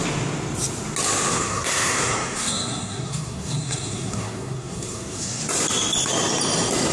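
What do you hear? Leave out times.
Badminton rally.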